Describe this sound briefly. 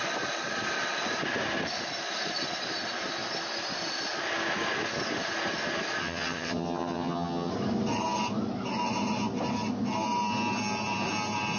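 Workshop machinery: a steady loud hiss like rushing air.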